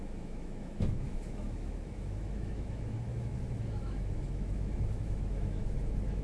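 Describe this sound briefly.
Inside the cab of a Scania N320 city bus on the move: steady engine and road noise.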